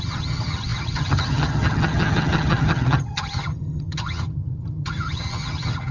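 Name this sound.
car starter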